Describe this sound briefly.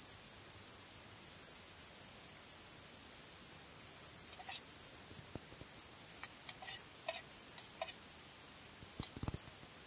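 Crickets trilling in a steady, unbroken high-pitched chorus.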